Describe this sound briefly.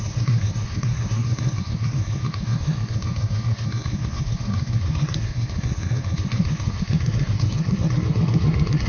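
2012 Victory High Ball's V-twin running steadily and loudly through aftermarket Zoomies exhaust pipes, just after start-up.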